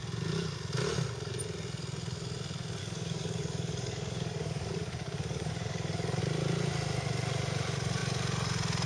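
Dirt bike engines running as several off-road motorcycles ride over rough hillside ground, growing louder near the end.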